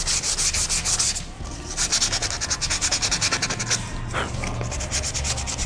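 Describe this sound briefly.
Sandpaper rubbed by hand in quick, even back-and-forth strokes along the edge of a painted wooden piece.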